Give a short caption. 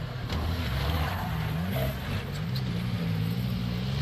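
Off-road competition vehicle engines revving hard under load, the pitch rising and falling unevenly.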